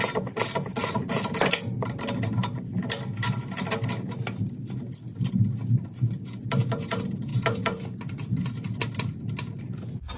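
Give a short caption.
Hand ratchet clicking in quick runs, with sharp clinks of metal tools, as exhaust manifold and downpipe bolts are worked loose.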